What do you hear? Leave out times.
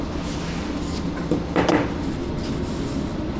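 Steady machine hum.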